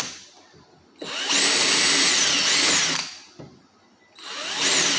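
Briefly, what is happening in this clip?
20-volt cordless drill with a 3/16-inch bit boring small screw holes into wood.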